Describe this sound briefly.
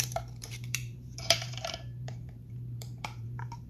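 Metal screw lid being twisted off a glass mason jar: irregular scraping and sharp clicks of metal against the glass threads, over a steady low hum.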